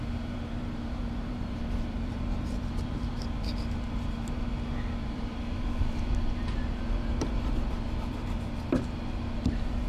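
A steady low mechanical hum, with two sharp knocks under a second apart near the end, from the fillet knife or the cut shark fins striking the plastic cutting board.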